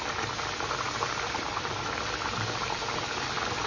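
Thattai vadai discs deep-frying in hot oil: a steady, dense sizzle of bubbling oil. The cook takes a lively sizzle like this as the sign that the vadai will come out crisp.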